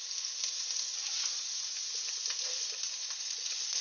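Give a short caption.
Diced onion and bell pepper sizzling in olive oil in a square pan, with a wooden spoon stirring and scraping, giving scattered clicks and knocks against the pan.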